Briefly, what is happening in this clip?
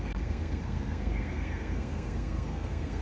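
City street ambience: a steady low rumble of road traffic and street noise.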